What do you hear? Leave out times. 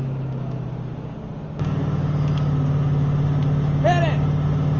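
Steady low drone of a fire engine's pump engine running under load while a hose line flows.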